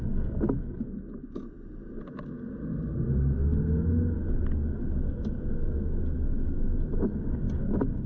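Car cabin road noise: the engine and tyres rumble on a wet road, and the engine note rises as the car speeds up about two and a half seconds in. A few light knocks sound, and a windscreen wiper sweeps near the end.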